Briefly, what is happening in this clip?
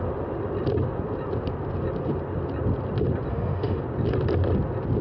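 Bicycle riding along a paved cycle path.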